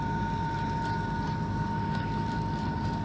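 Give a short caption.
A few short beeps.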